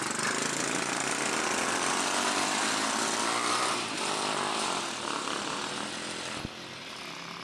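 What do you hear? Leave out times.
Small motorbike engines running and revving, the rattly engine note rising and falling in pitch.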